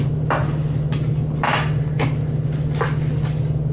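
A handful of short, light clicks and taps from trading cards and packaging being handled, the loudest about halfway through, over a steady low hum.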